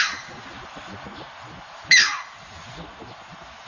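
Striated heron giving two sharp calls about two seconds apart, each sliding quickly down in pitch, over a low, steady background rumble.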